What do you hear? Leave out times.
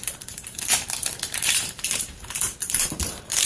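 Plastic wrapping of a package of cheese slices crinkling as it is handled to take out a slice.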